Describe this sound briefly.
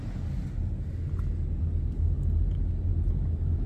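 Car cabin rumble from the road and engine while driving.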